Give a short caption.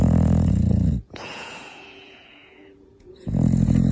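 Sleeping dog snoring hard.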